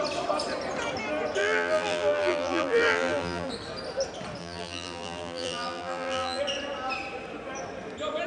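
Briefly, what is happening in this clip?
Basketball game sound in a gymnasium: the ball bouncing on the hardwood court with players and onlookers calling out indistinctly, all echoing in the large hall.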